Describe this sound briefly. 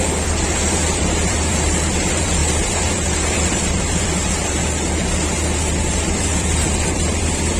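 Rain and wet-road noise heard from inside a moving car's cabin on a highway: an even hiss of rain and spray over a steady low rumble from the tyres and engine.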